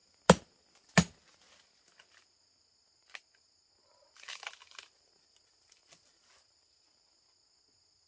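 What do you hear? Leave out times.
Machete chopping into a rotting palm trunk.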